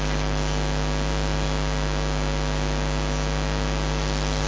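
Steady electrical mains hum: a constant low drone with a buzzy stack of overtones.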